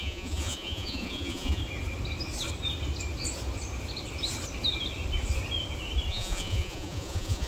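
Small birds chirping and calling again and again, with short quick falling notes, over a steady low rumble.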